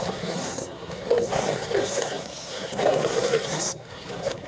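Electric motor and gear drivetrain of a radio-controlled rock crawler whirring in uneven bursts as it is driven over rocks, loudest about a second in and again around three seconds in.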